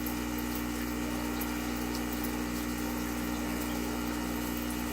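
Aquarium pump running with a steady hum and a constant trickle of moving water.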